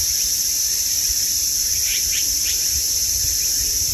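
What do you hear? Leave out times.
Steady high-pitched drone of insects.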